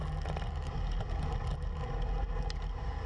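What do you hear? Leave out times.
Race car engine running hard, heard from inside the stripped, roll-caged cockpit, its pitch climbing and levelling off several times as the throttle is worked. Short knocks and rattles come through over it.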